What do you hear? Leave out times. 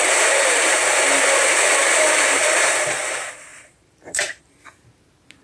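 FM radio static: a steady hiss from the TEF6686 tuner's speaker, tuned to 89.50 MHz where it picks up only noise and no station, the fault in question.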